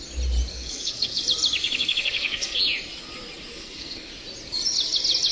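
Songbird singing a rapid trill of repeated notes that falls in pitch, twice: once about a second in and again near the end, over a steady outdoor background hiss.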